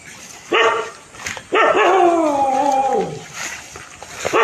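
A dog barking: one short bark about a second in, a long call falling in pitch over the next two seconds, and another short bark near the end.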